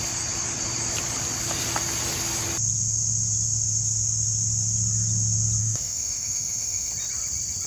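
Crickets trilling steadily and faintly over a low steady hum. The background changes abruptly about two and a half and five and a half seconds in.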